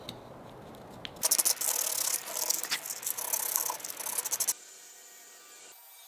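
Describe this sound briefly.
Sandpaper rubbed by hand over the edge of a hole in a softwood 2x4 block to soften it.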